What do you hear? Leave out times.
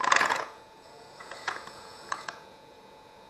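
Hydraulic RC excavator's metal tracks clattering and clinking against the trailer deck in three short bursts as the machine moves.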